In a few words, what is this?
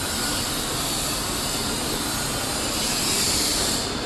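spray gun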